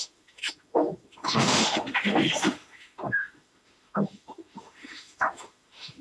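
Marker writing on a whiteboard: a run of short, irregular strokes, the loudest cluster about one and a half seconds in.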